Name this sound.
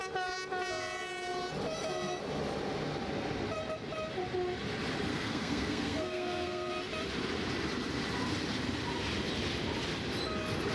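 train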